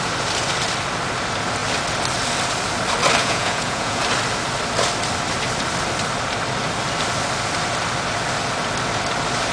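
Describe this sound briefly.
A fire engine's motor running steadily while it pumps a hose line, under a continuous rushing hiss of water spray and the burning house, with a few sharp cracks.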